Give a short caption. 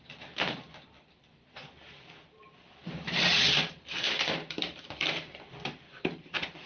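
Handling noises from a plastic paint-sprayer unit and its power cable being picked up, set down and moved.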